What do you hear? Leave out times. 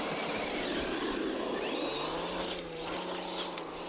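Traxxas TRX-6 Mercedes-Benz 6x6 RC truck's electric motor and gears whining over a rough running noise. The pitch wavers up and down.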